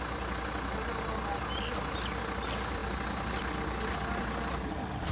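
Heavy diesel engines of a tipper truck and a backhoe loader running steadily, the truck moving slowly, with the deep low rumble dropping away about five seconds in.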